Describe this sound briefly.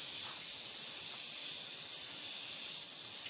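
Dense daytime chorus of cicadas.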